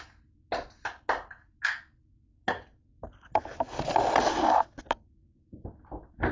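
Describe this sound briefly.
Kitchen handling sounds: a string of sharp knocks and clatters from objects being moved about on a counter.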